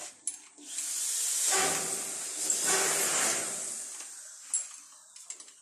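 A hand screwdriver driving a screw into a metal window frame, with scattered sharp clicks and scrapes of metal on metal, more of them in the second half. A loud rushing noise swells up about half a second in and fades away over the next three seconds.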